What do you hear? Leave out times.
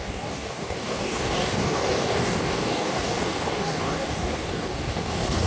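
Sea waves breaking over and washing through a bank of concrete tetrapods on a sea wall.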